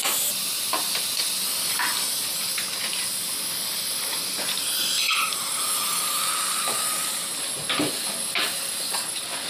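Steady hiss of dental surgical suction, with light clicks of metal instruments now and then. About halfway through, a thin held tone lasts roughly two seconds.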